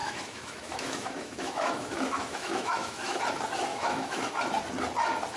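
Steel ladle stirring and scraping a thick, saucy chicken stir-fry around an aluminium pot, with a sharp clink a fraction of half a second in, then repeated scrapes about two or three times a second, the loudest near the end.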